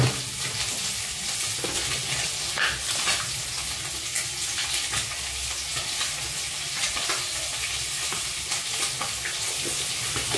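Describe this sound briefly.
Steady sizzling hiss of cooking oil frying in a wok on a gas stove, broken by scattered sharp clicks and taps as spices are handled over a steel bowl.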